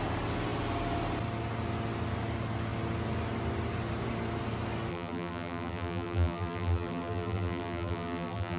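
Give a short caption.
A houseboat's engine running steadily under way: a low, even drone over a hiss.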